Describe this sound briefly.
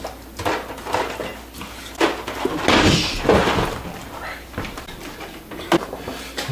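Rustling and knocking as packaged food, among it a crinkly plastic snack bag, is crammed into a clear plastic box. It comes as a string of irregular short noises.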